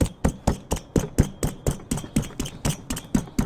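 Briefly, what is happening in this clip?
A hand-held seasoning shaker being shaken hard over a whole pig.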